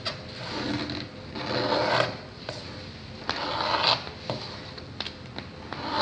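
A sheet of printer paper folded and creased by hand on a tabletop: a few rustling swishes as the hands slide and press along the folds, the longest about two seconds in and a short sharp one near the end, with light clicks of paper between.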